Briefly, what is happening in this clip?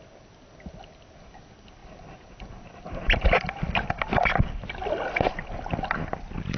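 Water heard from a camera held under the surface.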